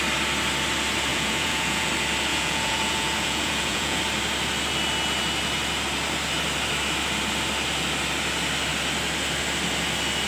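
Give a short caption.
Engine of a large mobile boat hoist (travel lift) running steadily under power, a loud continuous low hum with no change in speed.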